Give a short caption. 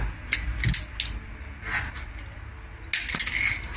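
Sharp metallic clicks and snaps of an HS-D1 self-adjusting wire stripper's spring-loaded jaws and blades closing and springing open as it strips insulation from a wire.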